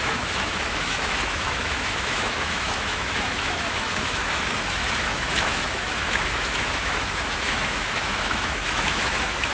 Norrmalm, Stockholm, Suecia - Maskrosbollen fontän
So de l'aigua a la font.
Sound of the water in the fountain.
Sonido de agua en la fuente.